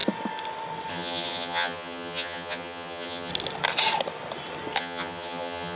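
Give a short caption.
Hand screwdriver driving wood screws into plywood, with scattered light clicks and taps of tools and metal parts being handled.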